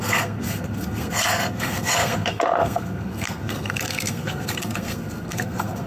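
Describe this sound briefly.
A homemade wooden marking gauge's pointed cutter scraping through a thin sheet of wood veneer in repeated strokes, scoring and slicing off a narrow strip.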